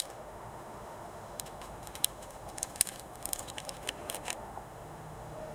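A dry green bean pod, left to dry on the vine for seed, being cracked open and shelled by hand: a scattered run of short sharp crackles and clicks as the brittle pod breaks.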